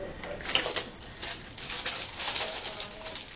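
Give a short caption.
Plastic shrink film crinkling and the arm of a hand-press impulse heat sealer clacking down and up as the film around a soap bar is sealed.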